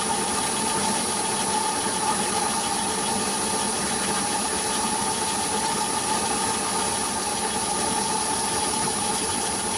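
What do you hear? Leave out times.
Myford ML7 lathe running steadily while a boring bar feeds into the bore of a workpiece held in a four-jaw chuck: an even machine drone with a steady high whine over it.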